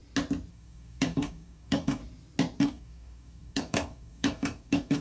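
HP 35s calculator keys being pressed one at a time to enter a number: about eight soft, short key clicks at irregular intervals, several heard as a quick double click.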